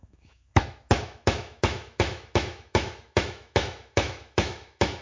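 Claw hammer striking a nail into a pine board: about a dozen steady blows, roughly three a second, starting about half a second in.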